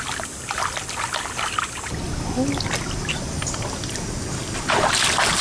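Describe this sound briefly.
Water splashing and trickling in a shallow muddy stream as a large fish thrashes and a person wades.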